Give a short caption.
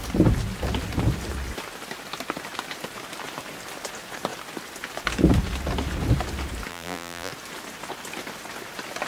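Rain falling steadily.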